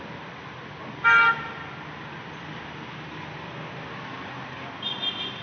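A vehicle horn gives one short, loud honk about a second in, over a steady rush of wind and rain. A fainter, higher-pitched tone sounds briefly near the end.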